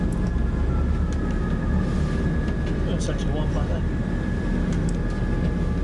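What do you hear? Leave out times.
Interior running noise of a passenger train: a steady low rumble with a high, steady whine.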